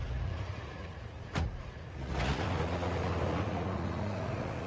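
An SUV's engine running, then revving as the vehicle pulls away, louder from about two seconds in and slowly easing off. A single sharp knock comes shortly before the revving.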